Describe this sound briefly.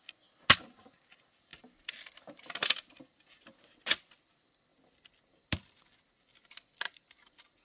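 Bamboo being chopped and worked with hand tools.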